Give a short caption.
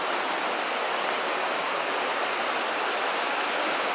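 Steady rush of a rocky mountain stream: water tumbling over stones.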